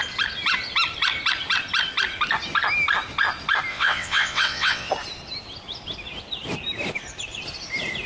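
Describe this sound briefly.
White-tailed eagle calling.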